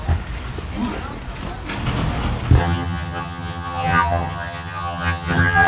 henriettenpark, leipzig lindenau.
jugendliche beim spielen im henriettenpark, dazu fahrradfahrer & passanten.